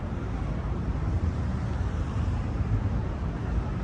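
Steady outdoor city ambience of road traffic noise, with an uneven low rumble underneath.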